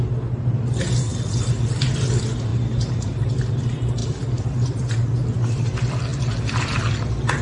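Kitchen tap running into a glass bowl of sago pearls in a steel sink, starting about half a second in, with water splashing as the pearls are stirred and rinsed by hand. A low steady hum lies underneath throughout.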